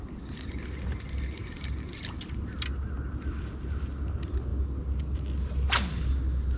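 Spinning reel being cranked and the rod handled, with a few sharp clicks, the clearest about two and a half seconds in, again about five and a half seconds in and near the end, over a low steady rumble.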